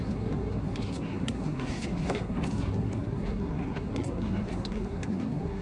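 A person chewing a mouthful of peach cobbler close to the microphone, with scattered small wet mouth clicks, over a steady low hum inside a car.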